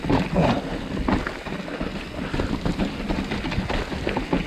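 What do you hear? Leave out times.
Trek Slash 8 full-suspension mountain bike descending a rough, wet trail: continuous rolling and rattling noise broken by frequent sharp knocks and clatter as it goes over the bumps.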